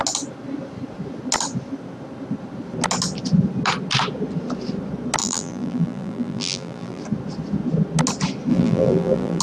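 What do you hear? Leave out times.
Computer mouse buttons clicking, about a dozen sharp, faint clicks at irregular intervals, some in quick pairs, as items are selected and dragged in a design program.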